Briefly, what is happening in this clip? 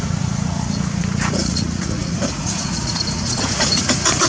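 A steady low hum.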